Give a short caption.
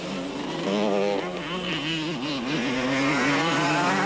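Motocross bike engines revving hard as riders work through corners, their pitch wavering up and down with several bikes overlapping.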